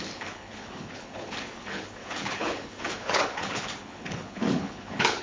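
A series of knocks, taps and scrapes from props being handled and set down on a stage, with the loudest knocks near the end as a cardboard box is put down.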